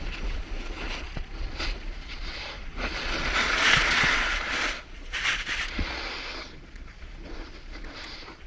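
Snowboard sliding and carving through powder snow, a rushing hiss that swells loudest about three and a half seconds in as the board throws up spray, with a second short surge soon after. Wind rumbles on the microphone underneath.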